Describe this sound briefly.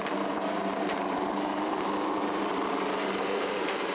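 A 1991 GMC stepside pickup's engine running steadily, first heard as a low, even exhaust note from the dual exhaust tips.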